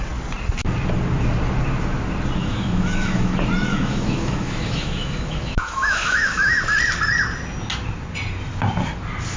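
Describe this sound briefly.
Roasted chana and dry fruits poured into a stainless steel mixer-grinder jar, rattling and clattering against the metal in several separate bursts.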